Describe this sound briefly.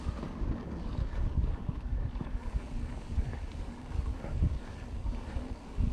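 Mountain bike riding along a dirt trail: a continuous rumble and rattle of tyres and bike over the rough ground.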